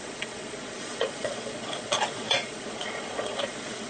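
Stainless steel toothpick dispenser being worked to release a single toothpick: a few light, scattered metallic clicks, the sharpest and loudest about two and a half seconds in.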